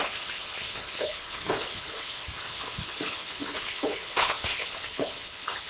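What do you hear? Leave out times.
Tadka of cumin, mustard seeds, dals, cashews and curry leaves sizzling in hot ghee and oil in a nonstick pan. A wooden spatula stirs it, scraping and tapping the pan.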